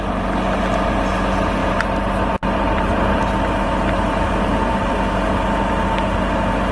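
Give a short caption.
Caterpillar hydraulic excavator's diesel engine running steadily, heard close to its engine compartment.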